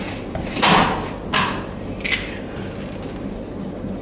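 Whiteboard eraser and marker on a whiteboard: three short scrapes, the first and loudest about half a second in, then a brief high squeak of a marker writing near the end.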